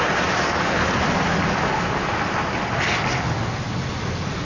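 Outdoor ambience: a steady rushing noise, like traffic on a road or rain, over a low hum, fading gradually.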